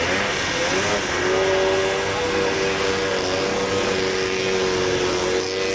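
Several small youth snowmobile engines running together, their pitch wavering during the first second or so, then holding a steady drone as the sleds crawl at low speed.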